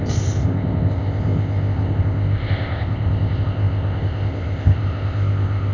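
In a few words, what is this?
diesel locomotive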